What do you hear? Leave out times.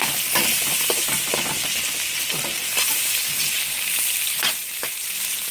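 Sliced onions and garlic sizzling in hot oil in a steel wok, stirred with a metal spoon that scrapes and clicks against the pan several times.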